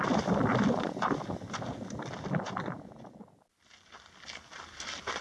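Footsteps on a rocky dirt trail, irregular scuffs and clicks that fade, drop out to dead silence about three seconds in, then resume faintly near the end.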